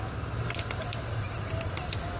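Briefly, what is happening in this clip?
Wood fire burning in a brick bottle-neck kiln, giving scattered sharp crackles and pops, over the steady high trill of crickets.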